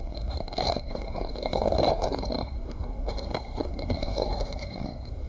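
Pokémon card booster pack wrapper crinkling as it is torn open and the stack of cards is pulled out, the loudest crinkling about one and a half seconds in.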